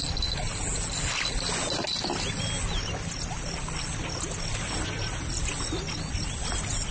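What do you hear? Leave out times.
Steady outdoor noise of wind buffeting the microphone and a flowing stream.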